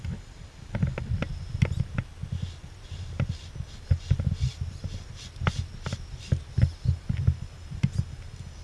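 Axial AX10 RC rock crawler clambering over rock: irregular low bumps and sharp clicks as its tyres and chassis knock and scrape against the stone.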